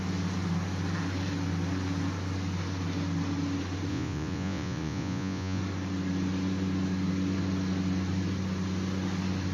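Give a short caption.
HRB-1200 single facer corrugated cardboard rewinder line running: a steady, loud machine hum with several low drone tones under a noisy whirr.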